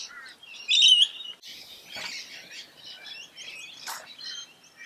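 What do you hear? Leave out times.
Backyard birds chirping and calling, many short high calls one after another with a few sharper, louder ones.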